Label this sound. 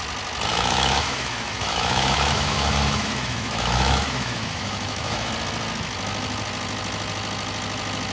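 tractor engine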